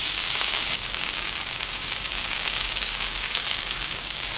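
Red snapper fish shallow-frying in hot oil on a tawa: a steady sizzle that drops slightly in level about a second in.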